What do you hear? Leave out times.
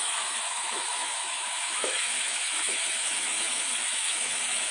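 Marinated chicken sizzling as it hits hot oil and fried onions in a steel pot.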